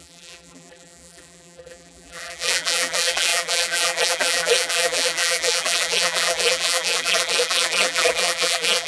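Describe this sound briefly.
Hand saw cutting wood in two long bouts of quick, even back-and-forth strokes. Scattered light knocks and taps come in the quieter stretches before and between.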